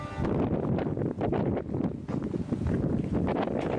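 Wind from a passing dust devil buffeting the microphone in uneven, rumbling gusts.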